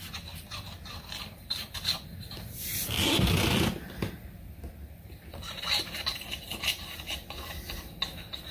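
Small brush scratching and scraping as anti-seize is daubed into the bolt holes of a steel lower control arm, with a louder burst of handling noise about three seconds in as the brush goes back to the brush-top can.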